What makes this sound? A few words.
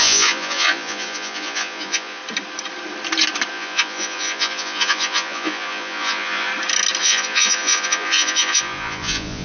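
power drill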